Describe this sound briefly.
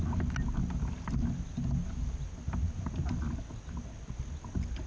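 Irregular low thumps and knocks of gear and body against the plastic hull of a Hobie Mirage Outback fishing kayak.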